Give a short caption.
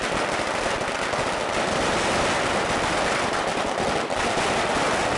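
A string of 100,000 firecrackers going off in one unbroken, very loud barrage of rapid overlapping bangs, setting in suddenly.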